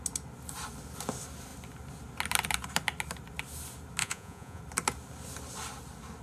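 Computer keyboard typing: scattered keystrokes, then a quick run of keys about two and a half seconds in, followed by a few single clicks.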